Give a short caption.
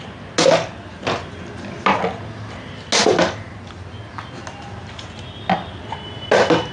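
A partly filled plastic water bottle being flipped again and again onto a Rubik's cube on a cube mat, each landing a sharp knock or clatter of bottle against cube and mat.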